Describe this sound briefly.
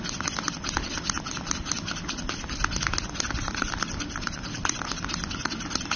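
Metal spoon beating instant coffee, sugar and a little water into a thick, frothy paste in a cup: fast, continuous scraping and tapping of the spoon against the cup.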